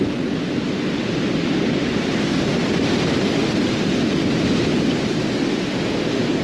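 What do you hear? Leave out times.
Ocean surf on a sandy beach: a steady rush of waves that swells now and then, with some wind mixed in.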